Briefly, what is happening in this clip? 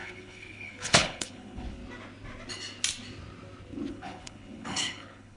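A few sharp clattering knocks of hard objects against a tiled floor, with a short high ring after each.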